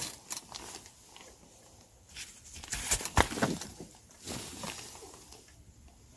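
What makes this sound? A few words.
clicks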